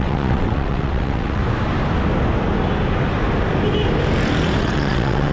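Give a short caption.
Steady road and traffic noise while travelling along a city street among motorbikes: a continuous low engine and wind rumble with no sharp events.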